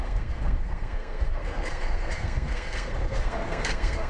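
City street noise: a loud, steady low rumble with faint voices and a few clicks.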